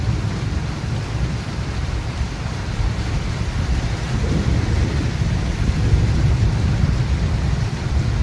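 Supercell thunderstorm: a steady low rumble with a fainter hiss above it.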